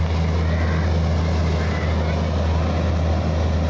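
Combine harvester with a straw-chopper tank running steadily, its diesel engine giving a loud, even low drone under the rush of the machinery.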